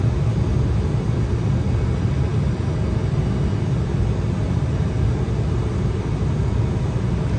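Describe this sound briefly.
Jet engine and airframe rumble of an Embraer E175 with its GE CF34 turbofans, heard as steady cabin noise.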